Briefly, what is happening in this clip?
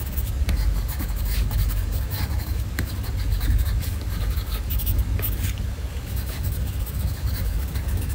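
A coloured pencil scratching faintly across paper in short shading strokes, over a steady low hum.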